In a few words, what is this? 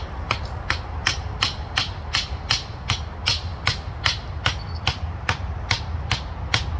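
hatchet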